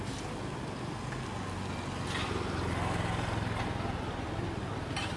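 A motor running steadily with a low hum, growing louder about two and a half seconds in.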